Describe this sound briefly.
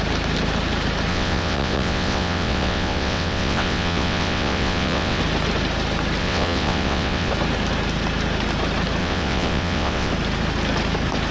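Heavy rain pattering steadily on a window, with a steady low hum underneath.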